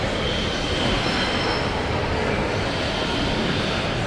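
Steady ice-rink ambience: skate blades gliding and scraping on the ice over the even hum of the arena.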